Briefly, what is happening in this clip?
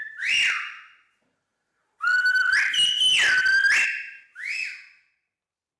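A man whistling Silbo Gomero, the whistled language of La Gomera, with fingers in his mouth. Loud whistled phrases with pitches that glide and step up and down come one after another with short pauses between them, in the call form used to hail people by name.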